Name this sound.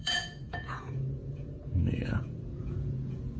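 spoon and bowl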